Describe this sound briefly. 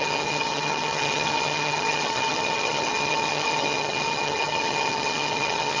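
Small propeller aircraft's engine running at high power on the ground run, heard from inside the cockpit. It makes a loud, unchanging drone with a steady high whine over it.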